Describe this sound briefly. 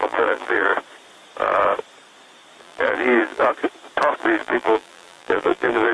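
Speech only: a voice talking in short phrases with brief pauses between them.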